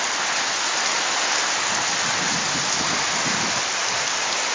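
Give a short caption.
Heavy rain pouring steadily onto corrugated metal sheet roofs and trees, a dense even hiss.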